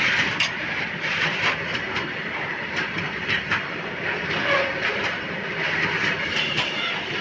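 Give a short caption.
Freight train wagons rolling past close by, their steel wheels clattering over the rail joints in a steady stream of clicks over a continuous rumble.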